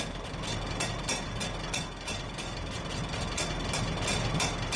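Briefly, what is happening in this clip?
Farmall Super H four-cylinder engine idling steadily, with the hinged rain cap on its exhaust stack tapping in a fast, even rattle over the low rumble.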